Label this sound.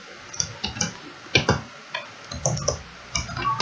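computer mouse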